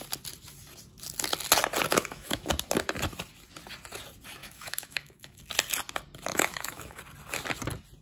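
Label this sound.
paper wrapper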